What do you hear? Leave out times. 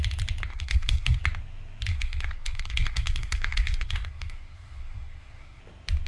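Typing on a Sangeo60 custom 60% mechanical keyboard.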